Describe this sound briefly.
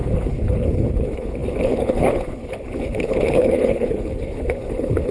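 Mountain bike descending a rough dirt singletrack, heard from a GoPro on the rider.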